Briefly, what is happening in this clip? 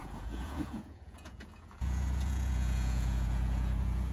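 Jeep Wrangler engine running at low revs while crawling over rocks.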